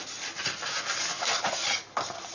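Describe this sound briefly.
Cardboard box being opened and its packaging handled.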